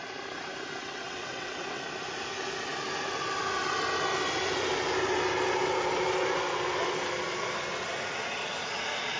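Turbine-powered radio-controlled Mi-24 Hind scale helicopter flying by: a steady turbine whine with rotor noise that grows louder to a peak a little past the middle, then eases off.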